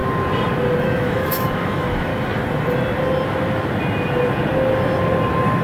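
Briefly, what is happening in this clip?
Steady city rumble of distant traffic, with faint held tones coming and going over it.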